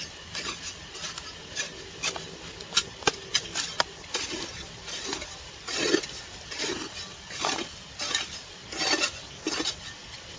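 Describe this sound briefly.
A metal-bladed hoe scraping and chopping into loose dry soil in repeated irregular strokes, with a few sharp clicks of the blade, as mixed soil is pulled into a planting hole.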